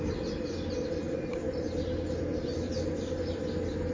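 Small birds chirping repeatedly over a steady low background hum, with one sharp click about one and a half seconds in.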